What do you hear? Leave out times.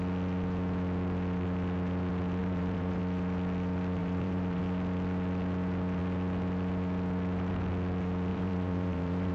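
Radio-controlled model Cessna's motor and propeller running at a steady cruise throttle, heard up close from the onboard camera: a loud, unchanging drone with a constant pitch.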